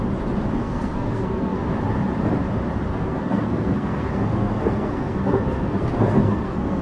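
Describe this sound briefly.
JR West 321 series electric train running at speed, heard from inside the car: a steady rumble of wheels on rail with a low hum, broken by a few short knocks from the wheels.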